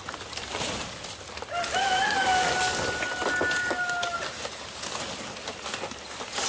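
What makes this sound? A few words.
rooster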